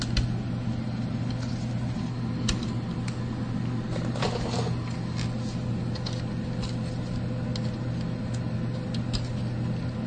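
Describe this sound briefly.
Scattered light clicks and taps of parts and tools being handled.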